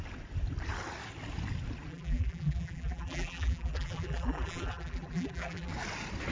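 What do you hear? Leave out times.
Big sea waves washing against the rocks, with wind rumbling on the phone's microphone.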